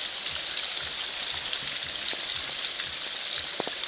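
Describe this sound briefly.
Heavy rain falling steadily: a dense hiss of drops striking leaves, grass and a waterlogged path.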